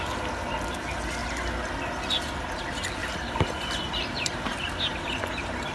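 Steady outdoor background hiss with scattered light ticks and a few faint, brief high chirps.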